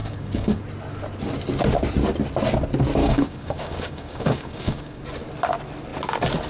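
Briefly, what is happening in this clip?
Cardboard boxes being handled: scattered taps and knocks.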